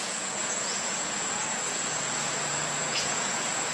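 Steady high-pitched drone of insects, one unbroken whine over a hiss of background buzzing.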